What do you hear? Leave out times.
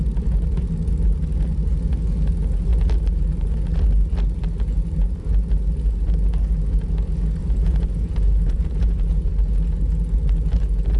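Heavy wind rumble on the microphone of a camera riding on a moving bicycle, with frequent small clicks and rattles as it rolls over stone paving.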